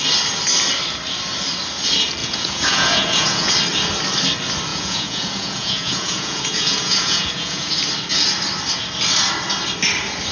Morille-Salamanca, Art Graveyard, metal piece spinnig
Morille-Salamanca, Metal sculpture spinning, wind, birds, flies
9 July 2011, 15:13